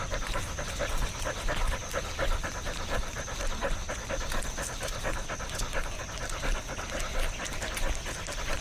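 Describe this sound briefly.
A dog panting rapidly and evenly, close to a camera strapped to its body, with low rumble from the mount rubbing and jostling.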